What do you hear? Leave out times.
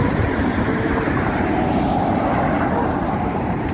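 Steady outdoor background rumble: road traffic noise mixed with wind buffeting the microphone.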